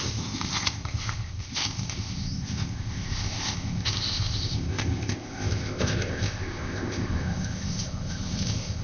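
Goats bleating, with a few sharp snaps as the tough outer sheaths are peeled off freshly cut bamboo shoots.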